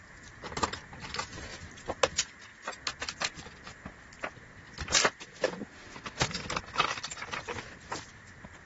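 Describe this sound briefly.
Scattered small clicks and light metallic clinks from hands and a small screwdriver working on an open receiver's metal chassis and front panel, irregular and faint.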